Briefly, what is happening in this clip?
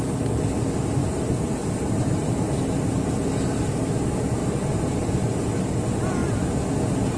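Steady cabin noise of a jet airliner climbing just after takeoff: the low rumble of the engines and rushing air heard from inside the cabin over the wing.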